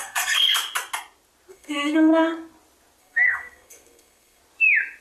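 Two short falling whistles, each under half a second and a second and a half apart: a person whistling to call a pet budgerigar. Before them come a brief burst of clicking noise and a woman calling the bird's name.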